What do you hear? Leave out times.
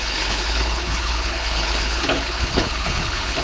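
Caterpillar tracked excavator's diesel engine running steadily and revving up and down as the arm works under load.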